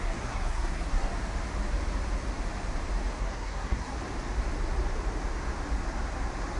Via Roma, Palermo, Italia (latitude: 38.11844 longitude: 13.36267)
via Roma con la pioggia 21/01/2010
SIC, Italia